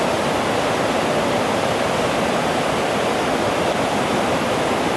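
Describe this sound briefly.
Whitewater river rapids rushing over rock ledges, loud and steady.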